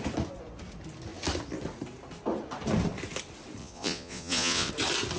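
Cardboard carton being handled and closed: a few knocks as the flaps and box are pushed about, then a stretch of scratchy cardboard scraping and rustling near the end.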